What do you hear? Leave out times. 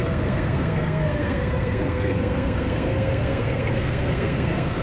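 ZDM narrow-gauge diesel locomotives running past close by, their engines giving a steady low rumble with a wavering whine.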